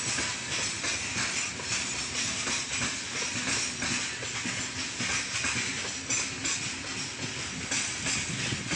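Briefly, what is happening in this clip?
Freight train's gondola cars rolling past, their wheels clattering over rail joints in a dense, steady stream of clicks over a high hiss. The train is running under braking.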